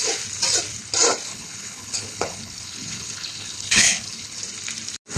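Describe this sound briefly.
Sliced onions sizzling in hot oil in a kadai, with a spatula scraping and stirring them through the pan several times.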